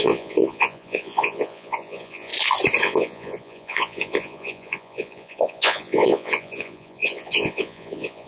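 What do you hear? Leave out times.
Close-miked chewing of a mouthful of food: irregular wet mouth clicks and bites.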